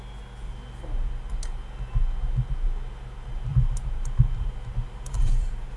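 Scattered sharp clicks and soft, irregular low knocks from pen input on a computer as words are handwritten onto a document, over a faint steady hum.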